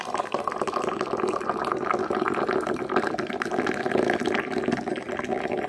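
Moroccan tea poured in a steady stream into a tall glass, splashing as the glass fills and froths; the pouring stops shortly before the end.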